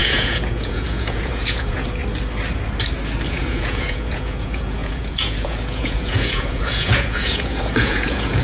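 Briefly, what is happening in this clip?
Close-up eating sounds: chewing and biting mouthfuls of rice and meat.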